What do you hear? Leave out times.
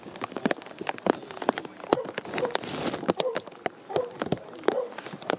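Rain falling, with many irregular sharp taps of drops striking close by over a light hiss.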